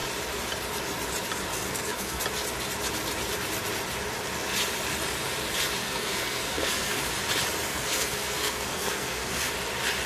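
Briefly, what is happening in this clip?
Chicken and cabbage sizzling in a stainless-steel pan as they are stir-fried and turned with tongs, which click and scrape against the pan now and then over a steady hum.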